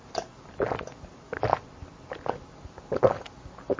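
A person gulping cola from a glass: a regular series of about six swallows.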